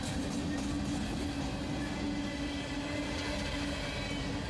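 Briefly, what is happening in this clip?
Freight train cars rolling past close by.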